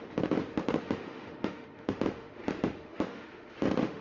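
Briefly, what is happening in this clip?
Fireworks going off in rapid volleys: dense strings of sharp bangs and crackling.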